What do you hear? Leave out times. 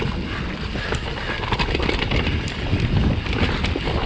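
Mountain bike rolling over a dirt trail.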